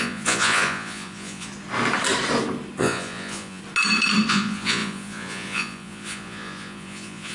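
A steel spanner clanking and knocking on the clamping nut and arbor of a gear-hobbing machine as the gear stack's nut is worked loose, with a short metallic ring on the loudest knock about three and a half seconds in. A faint steady hum lies underneath.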